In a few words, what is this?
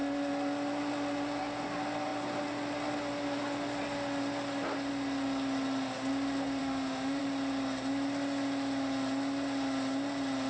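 blender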